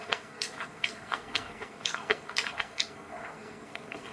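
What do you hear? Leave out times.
Close-miked eating sounds: chewing food, with chopsticks and a spoon clicking against a bowl.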